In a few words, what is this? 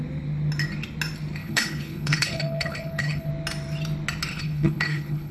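spoon and bowl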